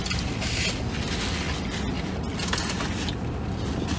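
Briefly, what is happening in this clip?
Paper sandwich wrapper rustling and crinkling in short, scattered rustles as it is handled and opened, over a low steady rumble.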